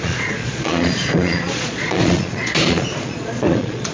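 Sharp knocks and taps from butchering goat meat by hand, about six at uneven intervals, each about half a second to a second apart.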